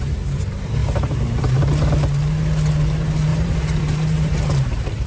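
Lada Niva 4x4's 1.7-litre four-cylinder petrol engine working hard under load, heard from inside the cabin. From about one and a half seconds in, its note holds steady at high revs, then breaks off near the end.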